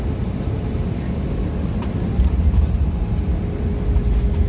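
Cabin noise of an Airbus A319 rolling down the runway after touchdown: a loud, low roar from the engines and the wheels on the runway, growing louder about halfway through, with a steady hum joining near the end.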